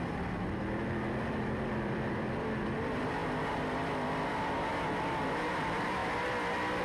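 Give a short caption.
Dirt late model race car's V8 engine, heard from inside the car, running hard at speed.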